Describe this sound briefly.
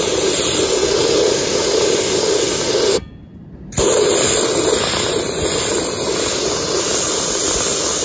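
Harbor Freight abrasive blaster spraying compressed air and abrasive through its nozzle onto a painted cast iron base, a loud steady hiss.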